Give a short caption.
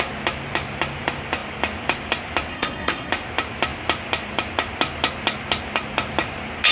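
A blacksmith's hammer on hot steel over an anvil: one hard blow.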